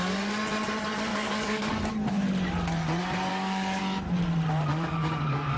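Car engine held at high revs, its pitch rising and falling as the throttle is worked, with tyres squealing as the car slides and spins.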